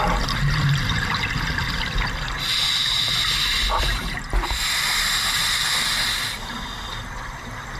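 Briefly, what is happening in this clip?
Open-circuit scuba regulator exhaust underwater.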